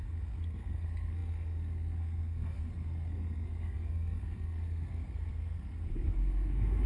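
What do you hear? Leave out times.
Steady low rumble of a double-decker tour bus under way, heard from its upper deck, with engine drone and road noise and a few short knocks.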